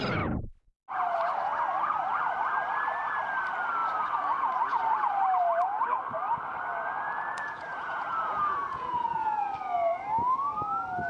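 A short falling whoosh, then sirens sounding together: one wailing slowly up and down over a few seconds, another yelping in fast up-and-down sweeps for the first several seconds.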